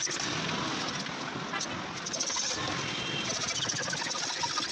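Metal blade scraping the oxidized outer layer off a plastic headlight lens in repeated short strokes, shaving it away.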